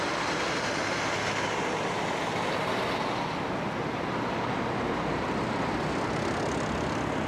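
Boeing 737-700's CFM56 jet engines running at high power as the airliner starts down the runway, heard from a distance as a loud, steady rushing noise.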